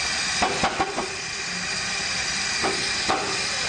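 Fifteen-inch-gauge miniature steam locomotive hissing steadily with escaping steam. Sharp knocks break through the hiss: four in quick succession about a second in, and two more near the end.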